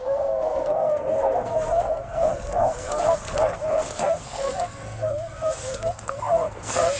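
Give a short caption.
A pack of beagles baying together on a rabbit's trail: many overlapping, wavering voices in a continuous chorus. Dry grass rustles and crackles against the microphone as the hunter wades through it.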